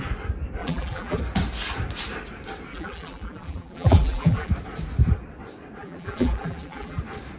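Two German shepherds play-wrestling on a hard floor: panting and scuffling, with a few louder bumps about halfway through.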